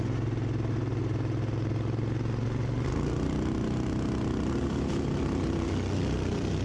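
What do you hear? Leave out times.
Off-road go-kart engine idling steadily.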